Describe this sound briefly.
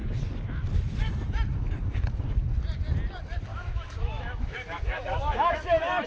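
Wind rumbling on a body-worn camera's microphone.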